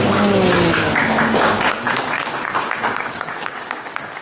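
Audience applauding, with voices over the clapping at the start. After about two seconds the applause thins to scattered single claps that fade away near the end.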